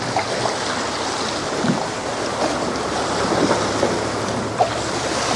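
Sea water lapping and sloshing around a kayak and against the foot of a rock cliff, with small splashes and clicks and a little wind on the microphone.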